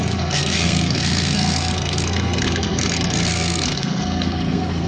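Boat engine idling with a steady low hum, with a steady hiss over it.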